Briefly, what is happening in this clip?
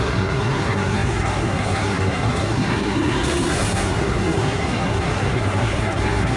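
CNC router spindle spinning up.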